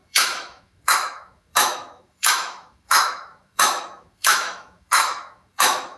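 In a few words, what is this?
castanets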